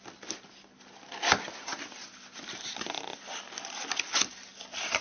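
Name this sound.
cardboard box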